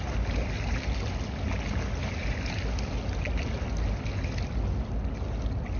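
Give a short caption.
Small river waves lapping and splashing against the rocks at the water's edge, over a steady low rumble.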